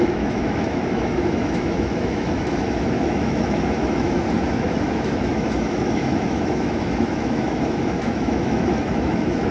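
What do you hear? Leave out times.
Thunderstorm: rain falling steadily, with a continuous low rumble under it and a few sharp ticks.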